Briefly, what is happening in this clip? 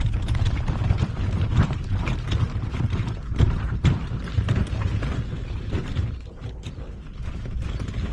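Collapsible camping wagon pulled over a dirt and gravel path: its wheels and frame crunch and rattle steadily, mixed with footsteps.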